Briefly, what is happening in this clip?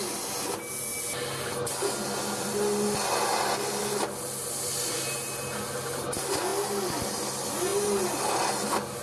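CNC plasma cutter torch cutting steel plate.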